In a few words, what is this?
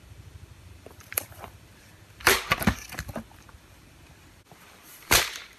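firewood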